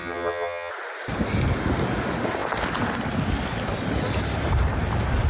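Wind buffeting the microphone, a low rumble that sets in about a second in and continues, over the wash of small waves at the shoreline.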